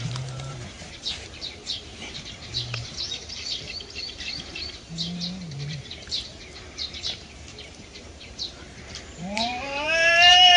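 Two feral cats in a standoff: low drawn-out growls now and then, then near the end a loud yowl that rises and falls in pitch. Small birds chirp throughout.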